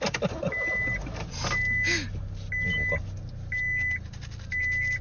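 A car's warning chime beeping about once a second, a steady high tone each time, over the low steady hum of the car.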